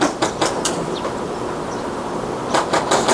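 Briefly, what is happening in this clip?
Sharp clicks of airsoft fire: a few scattered ones.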